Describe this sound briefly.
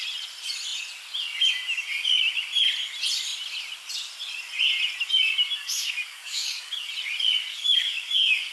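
Small birds chirping, a dense stream of short, high calls overlapping one another, with no low sound beneath.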